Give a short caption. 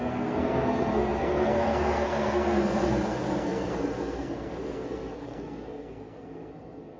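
NASCAR Cup Series V8 stock cars racing past in a pack.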